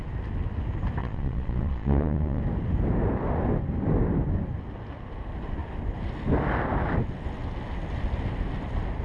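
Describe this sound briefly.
Wind buffeting the microphone of a bike-mounted action camera during a fast ride, over a steady low rumble of bicycle tyres on cobblestones.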